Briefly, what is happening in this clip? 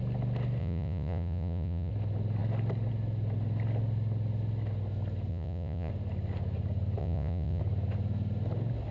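Four-wheeler ATV engine running up close, its pitch rising and falling in slow waves as the throttle opens and closes over a rough trail.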